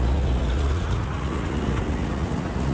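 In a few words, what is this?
bus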